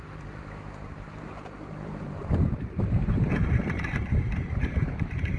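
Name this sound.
wind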